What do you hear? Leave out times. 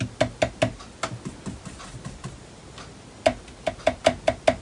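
A deerfoot stippler brush tapped rapidly against a canvas panel, stippling paint on.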